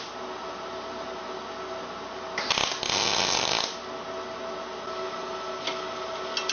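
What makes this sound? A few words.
MIG welder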